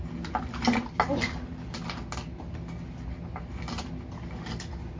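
Plastic wrappers crinkling and small plastic clicks as Mini Brands capsules and their tiny toy items are unwrapped and handled. The ticks come quick and irregular and are busiest about a second in.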